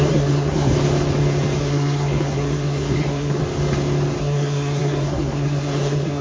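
Boat's outboard motor running steadily at cruising speed, a constant drone over the rush of the wake and air past the boat.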